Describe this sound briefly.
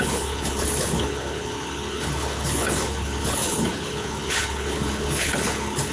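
Multi-lane vertical sachet packing machine running in a regular cycle.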